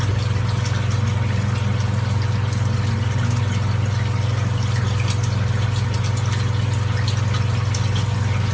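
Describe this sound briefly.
Steady low hum of a running water pump, with an even hiss of moving water over it.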